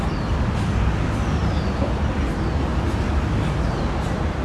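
Steady rumbling background noise, strongest in the low end, with faint short falling chirps and high ticks on top.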